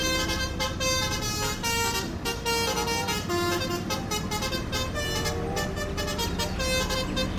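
Indonesian 'telolet' bus horn, a multi-tone horn playing a quick tune of short notes that jump between pitches, over the rumble of the coach's engine and road noise.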